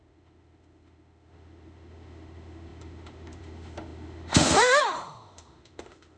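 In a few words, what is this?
impact wrench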